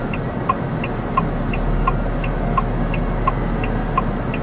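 Haval H6's hazard-light indicator ticking in the cabin, an even tick-tock of about one and a half cycles a second, a louder tick alternating with a softer one. The hazards were switched on automatically by the car's self-driving reverse-tracking function.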